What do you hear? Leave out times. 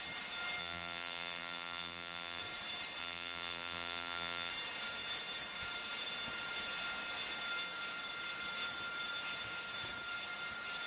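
AV-8B Harrier II's Rolls-Royce Pegasus turbofan running with a high-pitched whine.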